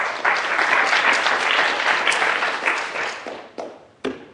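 Audience applauding: it starts abruptly, holds for about three seconds, then fades, with a couple of last single claps near the end.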